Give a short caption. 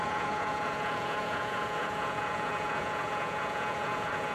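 Wilton 2035 geared-head floor drill press running at a constant speed: a steady gear whine made of several held tones over a mechanical rumble, unchanging throughout.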